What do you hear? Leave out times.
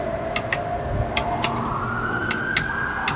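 Mercedes-Benz Sprinter's electric door system working as its switch is held with the ignition on and the engine off: a steady whine and scattered clicks.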